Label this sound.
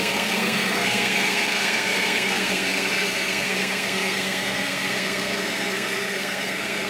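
machinery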